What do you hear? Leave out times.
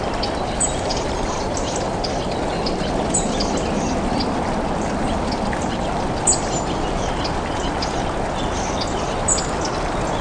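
Steady rushing noise, with short high bird chirps scattered throughout.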